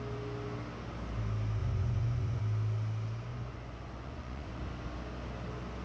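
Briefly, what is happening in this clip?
Engine of a farm machine running steadily.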